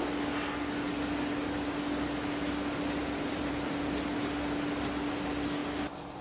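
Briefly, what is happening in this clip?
Sawmill line machinery running: electric motors, circular saws and chain conveyors making a steady mechanical noise with a constant hum.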